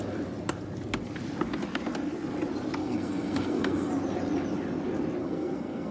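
Footsteps of a person walking, irregular sharp steps roughly twice a second, over a steady low background hum.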